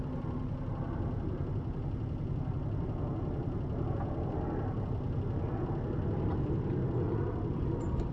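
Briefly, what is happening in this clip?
Hunter 36 sailboat's inboard diesel engine running steadily at idle.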